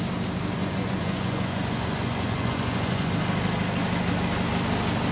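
Diesel race pickup engine idling steadily, a low even hum with no revving.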